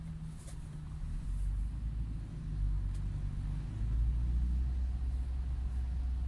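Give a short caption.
In-cabin drone of a 2019 UAZ Patriot's ZMZ Pro four-cylinder petrol engine and tyres as the SUV drives in slow traffic.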